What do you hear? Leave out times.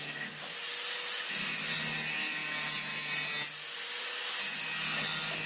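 Corded electric angle grinder grinding a 1/4-inch steel bolt down flush with a galvanized metal wall: a steady motor whine over the harsh grind of the disc on metal. The sound dips briefly several times as the disc eases off the bolt and bites again.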